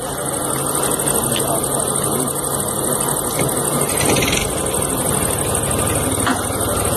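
A vehicle engine idling steadily with a low hum under a haze of background noise. A single sharp click sounds near the end.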